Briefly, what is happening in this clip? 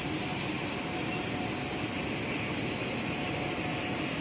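Servo-driven six-colour rotogravure printing machine running with plastic film: a steady mechanical whir of its rollers and drives.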